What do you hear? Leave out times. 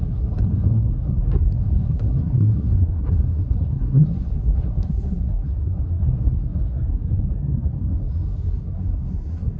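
Steady low rumble inside a moving car: engine and tyres running over a snow-covered road.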